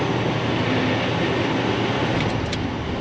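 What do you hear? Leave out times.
Cockpit sound of an Embraer Phenom 100's twin Pratt & Whitney PW617F turbofans after landing and while taxiing: a steady rushing noise with whining tones that glide slowly down.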